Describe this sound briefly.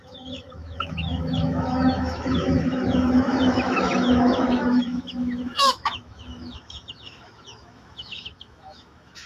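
Chickens clucking.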